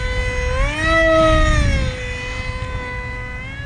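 Electric motor of a battery-powered RC foam jet whining steadily in flight; about a second in the whine swells louder and higher in pitch, then sinks back to its earlier note, with a slight rise again near the end.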